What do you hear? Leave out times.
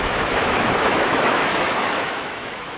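Small bay waves breaking and washing up a sandy beach.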